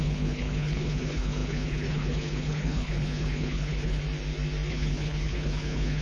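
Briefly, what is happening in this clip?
Steady electrical hum with an even hiss over it, the constant background of the nest webcam's audio. No stork calls or bill-clattering stand out.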